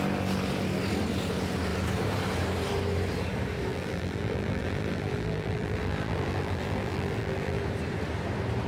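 Road traffic: vehicle engines running by in a steady hum, with wind rumbling on the microphone.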